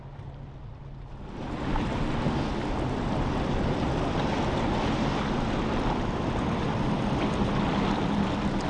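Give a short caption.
Motorboat engines running through an inlet over the wash of water and surf.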